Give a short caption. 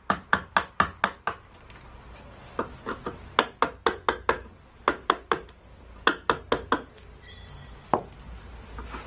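A hand chisel cutting cedar wood in relief carving.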